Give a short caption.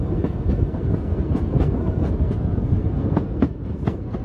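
ScotRail Class 156 diesel multiple unit running at speed, heard from on board: a steady low rumble with scattered sharp clicks throughout.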